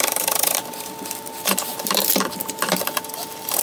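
Light clicks and knocks of metal parts being handled and fitted on a combination belt and disc sander as its disc guard goes back on, a handful of separate taps, over a faint steady hum.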